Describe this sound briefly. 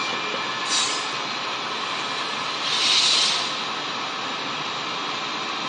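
Hoston C6266Y x 4000 manual engine lathe running with a steady mechanical hum and faint steady whine as its carriage traverses along the bed toward the headstock.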